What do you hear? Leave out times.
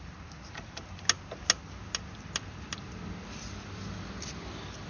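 A handful of sharp metallic clicks and taps as a transmission cooler line is worked by hand into its snap-in fitting on a GM 4T45-E transmission, over a low steady hum. The snug line will not seat easily.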